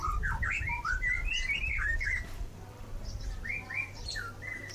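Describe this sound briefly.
White-rumped shama (murai batu) singing: a string of varied short chirps and whistled notes that rise and fall, in quick phrases with short gaps.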